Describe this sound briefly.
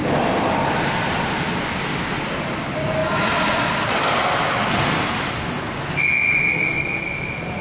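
Ice hockey game sounds echoing in an indoor rink.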